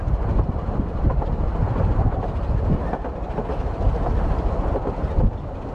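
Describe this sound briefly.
Narrow-gauge steam train heard from an open carriage, getting louder as it gathers speed.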